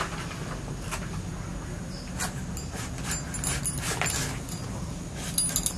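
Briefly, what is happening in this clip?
Elephant foot yam being sliced against a boti blade: a few separate crisp cutting strokes.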